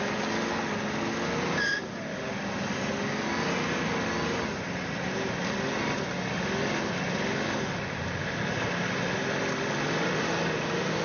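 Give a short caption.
Nissan Patrol off-roader's engine running and revving up and down under load as it works in deep forest mud.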